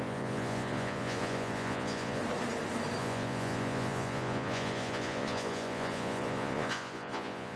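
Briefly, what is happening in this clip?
Diesel engine and hydraulics of a long-front demolition excavator (a KMC 400 built on a Hitachi ZX350LC-6) running steadily under load, the engine note shifting as the boom and tool work.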